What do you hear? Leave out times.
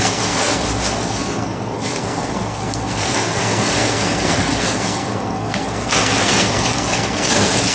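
Packing materials being handled, with continuous rustling and crinkling of plastic and paper. A faint steady hum runs underneath.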